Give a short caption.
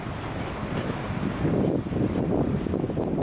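Wind buffeting the microphone in uneven gusts.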